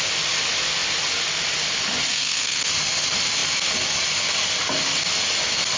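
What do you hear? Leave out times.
Pork and potatoes sizzling as they fry in an aluminium wok, stirred and scraped with a spatula.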